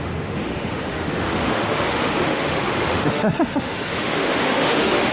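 Small waves breaking and washing up on a sandy shore, swelling to a peak about four and a half seconds in, with wind on the microphone. A brief voice-like sound comes about three seconds in.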